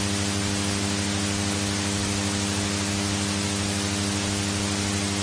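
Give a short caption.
Steady electrical mains hum with a layer of hiss on the sound system's audio feed, unchanging throughout.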